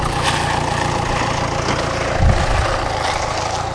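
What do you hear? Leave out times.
Tram running slowly, heard from on board.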